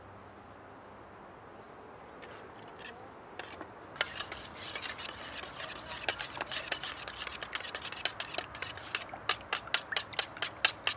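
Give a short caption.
Metal spoon stirring a sauce in a stainless steel bowl, scraping and clinking against the bowl's sides.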